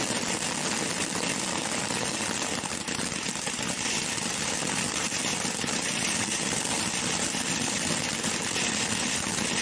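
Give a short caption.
Firework ground fountains spraying sparks with a steady hiss and crackle.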